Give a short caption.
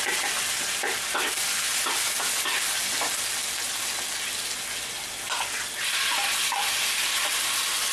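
Oil and roasted chilli paste sizzling in a hot wok, with a spatula scraping and clacking against the pan.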